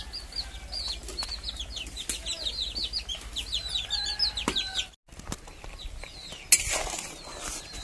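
Small birds, likely chicks, peeping: a quick run of high, short, downward-sliding chirps that cuts off abruptly about five seconds in.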